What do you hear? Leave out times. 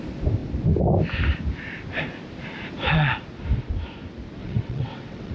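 A man breathing hard and unevenly, with several loud, hissing breaths, winded from climbing a steep road on foot.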